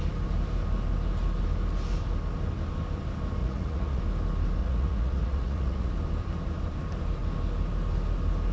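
Steady low hum with a thin, faint high tone held above it, unchanging: the background drone of lab equipment.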